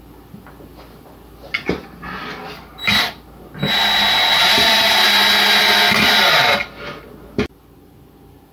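Cordless drill running steadily for about three seconds, boring a pocket hole through a pocket-hole jig into pine, with a sharp click near the end. Scattered knocks come before and after it as the boards and jig are handled.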